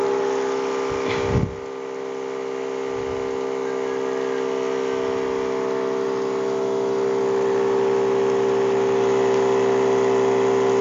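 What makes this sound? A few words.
sprayer pump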